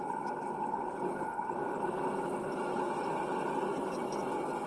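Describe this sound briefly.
Propane gas forge burners running with a steady, even rushing sound.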